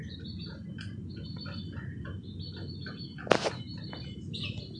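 Caged chickens chirping in many short, high, repeated notes over a low steady rumble, with one sharp knock about three and a half seconds in.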